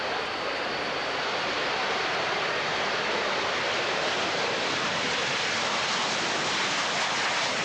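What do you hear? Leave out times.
Harrier jump jet's Rolls-Royce Pegasus engine at high power as the jet takes off and climbs away: a loud, steady jet roar.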